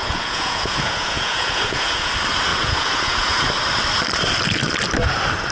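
Rushing, splashing water in a water slide's flume as a rider slides down, with occasional knocks against the slide. A burst of louder splashing comes about three and a half to four and a half seconds in.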